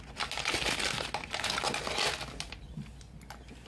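A plastic Skittles candy bag crinkling and rustling in the hands for a couple of seconds, then a few faint clicks.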